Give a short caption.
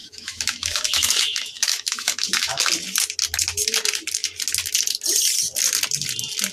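Plastic wrappers of Cadbury Dairy Milk Silk Bubbly chocolate bars crinkling and tearing as they are handled and opened, a dense run of rapid crackles.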